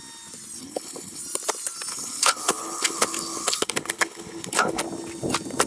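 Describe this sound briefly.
Shovel digging in soil and stones, possibly in sped-up footage: an irregular run of sharp clicks and scrapes from the blade.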